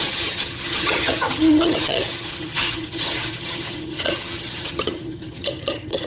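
Plastic shopping bag rustling and crinkling as items are dug out of it by hand, with irregular sharp crackles and a few light taps.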